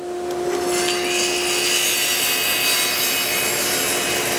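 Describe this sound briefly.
Table saw running steadily with a constant motor hum while its blade cuts through the panel sled's wooden fence.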